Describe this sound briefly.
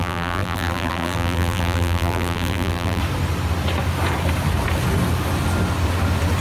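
Komatsu PC450 hydraulic excavator working rock: its diesel engine drones steadily under load.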